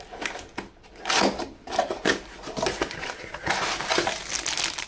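Small cardboard box being opened by hand: irregular scraping and crinkling of the cardboard flaps and packaging, loudest about one and a half seconds in.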